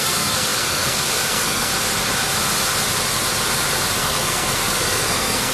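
Vibro-replacement stone column rig running: the excavator carrier's diesel engine and the hydraulically driven bottom-feed vibroflot (depth vibrator) making a steady mechanical drone with a low rumble and faint humming tones.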